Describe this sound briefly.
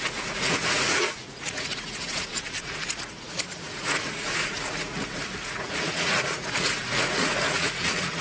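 Hands stirring and spreading a pile of cardboard jigsaw puzzle pieces across a tabletop: continuous rustling and scraping in uneven strokes.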